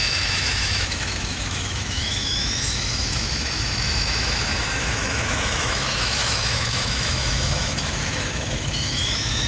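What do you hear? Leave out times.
Battery-powered 1/8-scale RC go-kart with a brushed electric motor running on AA batteries, its motor and gears whining in pitch glides that rise and fall as it speeds up and slows. It comes and goes in several louder passes.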